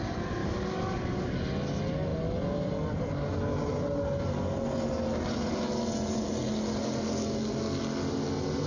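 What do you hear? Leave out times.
Historic 1960s–70s endurance sports-prototype race cars passing at racing speed.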